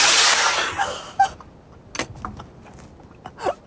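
Model rocket motor igniting at liftoff: a sudden loud rushing hiss that fades away over about a second and a half as the rocket climbs.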